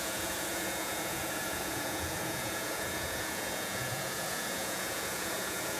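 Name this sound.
CNC router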